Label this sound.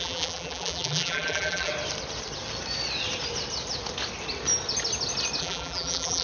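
sheep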